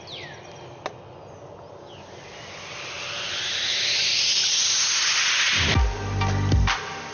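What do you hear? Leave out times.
Wild turkey calling.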